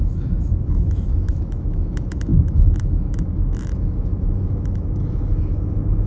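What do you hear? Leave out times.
Inside a moving car's cabin: the steady low rumble of tyres and engine on a rough paved road.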